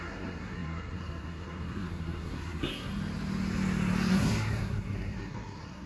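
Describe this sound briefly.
A motor vehicle passing close by.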